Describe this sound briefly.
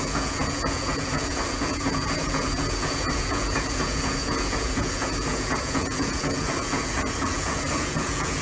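Passenger train in motion: a steady rumble of steel wheels running on the rails.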